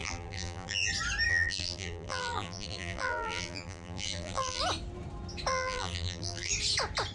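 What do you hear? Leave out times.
Alexandrine parakeet giving a string of short squawks and chirps, many of them sliding down in pitch, with a few sharp clicks between them.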